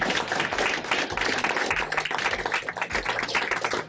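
A roomful of people applauding: dense, steady clapping.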